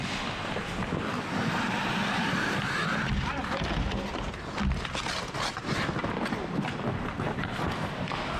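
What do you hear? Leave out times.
Ice hockey play: skate blades scraping and carving on the ice, with many sharp clacks of sticks and puck and occasional thuds.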